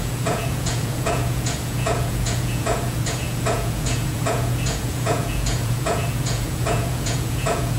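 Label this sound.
car relay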